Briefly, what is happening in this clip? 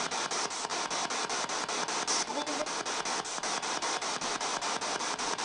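Spirit box sweeping radio channels.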